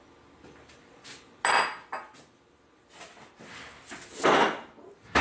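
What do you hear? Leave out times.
Kitchen clatter.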